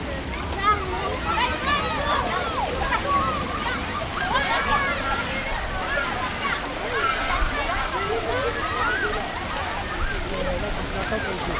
La Villette, Paris, France - Kids playing in the Fountain
Fontaine place de la Rotonde de la Villette, Paris, (Jaurès)
Kids playing in the fountain on a hot summer day.
26 August 2014, ~15:00